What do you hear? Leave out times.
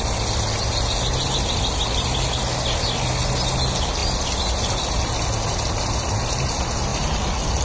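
Water trickling steadily into a pond, with a low hum underneath.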